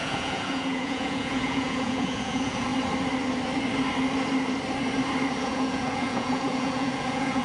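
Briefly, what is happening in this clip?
A train passing on the line, loud and steady with a few held tones in its sound.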